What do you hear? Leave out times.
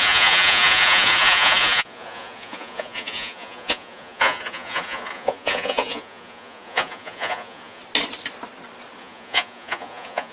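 Chicken quarter deep-frying in hot oil in a stainless steel pot.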